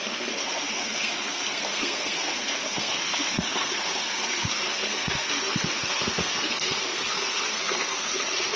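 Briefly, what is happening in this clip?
Shallow rocky creek trickling and gurgling over stones, a steady rush of water, with a few scattered sharp clicks.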